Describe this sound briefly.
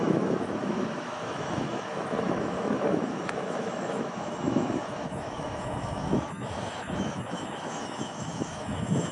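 Hi-rail truck running on the rails.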